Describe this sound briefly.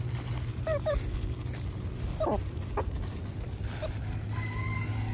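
Backyard chickens making short, soft clucks and chirps in small clusters.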